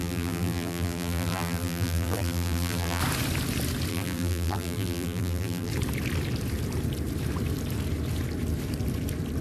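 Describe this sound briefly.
Water pouring and splashing as a fine-mesh fishing net holding tiny shrimp is lifted and drained, with scattered small splashes over a steady low rumble.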